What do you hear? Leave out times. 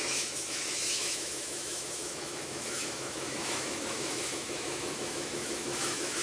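Pressure washer running: a steady pump hum under the hiss of the high-pressure water jet spraying a motorcycle.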